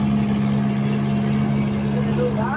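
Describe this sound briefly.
Heavy bus diesel engine running at a hairpin bend, amid other passing traffic.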